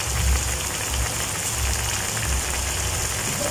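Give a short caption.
Beef stew in mechado sauce bubbling and sizzling in a pan, a steady low hiss.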